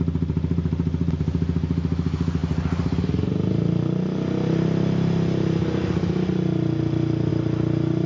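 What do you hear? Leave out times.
Yamaha R15 VVA's single-cylinder 155 cc engine breathing through an aftermarket R9 H2 series exhaust with a deep, bassy note, idling and being revved by hand on the stand. The revs swell and drop a few times.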